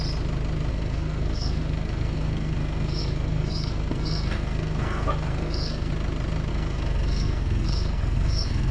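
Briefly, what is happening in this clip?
An engine or motor running steadily with an even low hum.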